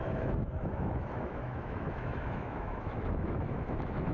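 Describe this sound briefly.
Wind buffeting the microphone of a bicycle being ridden, mixed with road and tyre noise, rising and falling in gusts.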